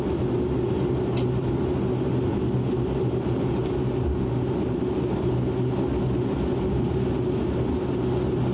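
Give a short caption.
Cabin drone of a De Havilland Canada Dash 8 Q400's turboprop engines and six-bladed propellers running at low power as the airliner taxis, heard from a seat beside the propeller. A steady low hum with several pitched tones.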